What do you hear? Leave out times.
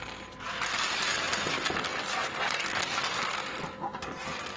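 Scattered clicks as a printer's flexible build plate is handled.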